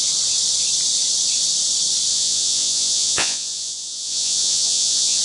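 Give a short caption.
A steady, high-pitched insect chorus drones throughout.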